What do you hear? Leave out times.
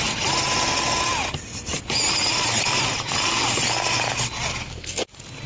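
Small electric motor and gear train of a 1/24-scale RC crawler whining and grinding, with clicks and creaks.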